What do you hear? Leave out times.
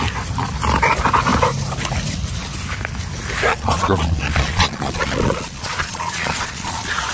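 XL American Bully dog panting with its tongue out.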